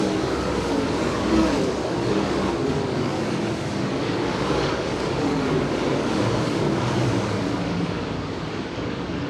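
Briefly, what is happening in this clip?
A field of dirt late model race cars running around a dirt oval, their V8 engines rising and falling in pitch as they go through the turns.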